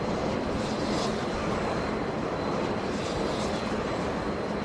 Boulogne-sur-Mer, wind generators - BsM, wind generators
Large wind generators in the harbour of Boulogne-sur-Mer. Zoom H2.
April 2009